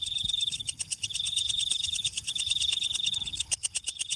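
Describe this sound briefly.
Walang kecek, a green leaf-winged katydid, stridulating.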